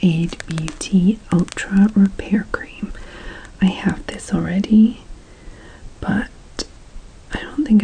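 A woman speaking softly, close to a whisper, with a couple of sharp clicks about five and a half and six and a half seconds in.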